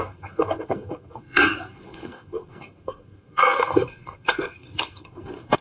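A wine taster sipping Riesling from a glass and working it around the mouth: a sharp slurp about one and a half seconds in, a longer slurp a little after three and a half seconds, and small wet mouth clicks between. A short sharp tap near the end as the glass is set down on the table.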